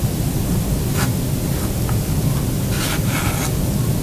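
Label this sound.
paintbrush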